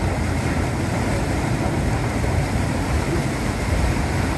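Steady rushing and churning of the whitewater on an artificial standing surf wave.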